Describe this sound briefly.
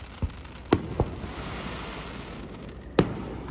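Distant aerial fireworks shells bursting.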